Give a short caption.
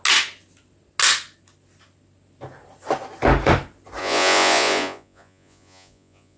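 Handling noises from an airsoft gas pistol.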